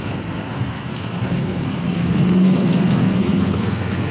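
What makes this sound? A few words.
thunderstorm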